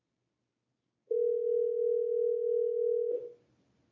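A telephone ringback tone: one steady ring of about two seconds, heard over the conference audio as an outgoing phone call rings without being answered.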